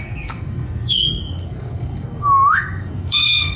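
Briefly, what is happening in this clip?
Indian ringneck parrots calling.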